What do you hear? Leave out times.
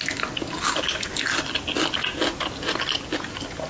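Close-miked eating: slurping and chewing spicy instant noodles.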